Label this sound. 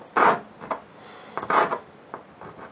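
pencil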